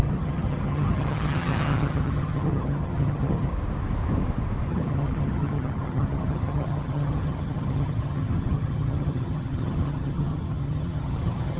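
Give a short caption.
Car driving along a road: steady low rumble of tyres and wind buffeting the microphone.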